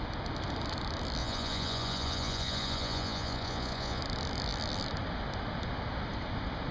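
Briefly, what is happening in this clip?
Steady rushing of a river in heavy flood water, spilling through two open dam sluice gates and churning past the bank.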